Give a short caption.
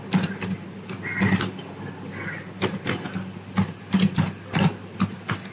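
Computer keyboard typing: a run of faint, irregular keystroke clicks.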